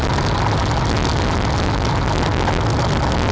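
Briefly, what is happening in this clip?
Steady low wind rumble buffeting the microphone of a bicycle-mounted camera while riding along the road.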